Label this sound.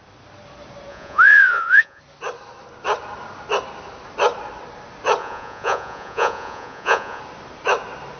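dog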